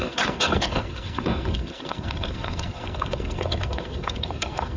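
A small hand ratchet clicking while the mass airflow sensor's 7 mm bolts are backed out of a plastic air intake housing: a quick run of sharp clicks in the first second and a half, then lighter ticks and handling of the plastic.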